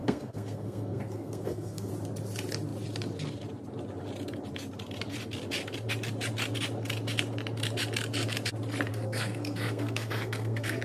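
Scissors cutting through painting paper in a fast series of crisp snips, sparse at first and denser and louder over the second half. A steady low hum runs underneath.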